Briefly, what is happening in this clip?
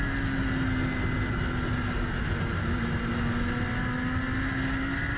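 BMW S1000RR inline-four engine running under way, its note slowly rising and falling with the throttle through the bends, over steady wind noise.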